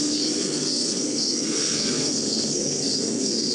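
Insect chirping steadily: a high two-note chirp, the second note lower, repeated about twice a second.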